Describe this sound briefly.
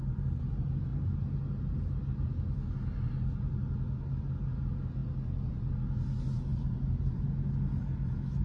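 Ford Mustang's engine droning steadily at low speed, heard from inside the cabin with road noise.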